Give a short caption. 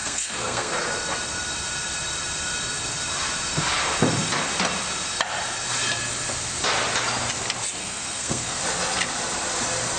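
Bottling-line machinery running: a steady loud hiss with constant whining tones, broken by occasional sharp knocks.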